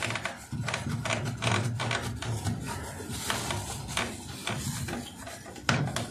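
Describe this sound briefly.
A wet cloth scrubbing and wiping a clear plastic refrigerator door shelf, in irregular back-and-forth rubbing strokes.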